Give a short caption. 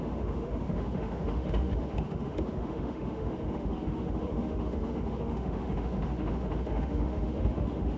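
Fishing boat's engine idling, a steady low throb.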